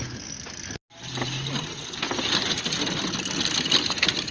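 Rattling and road noise of an electric becak (cycle rickshaw) being ridden over a rough gravel surface, with many small clicks and knocks from its frame and body. The sound cuts out briefly about a second in, then comes back busier.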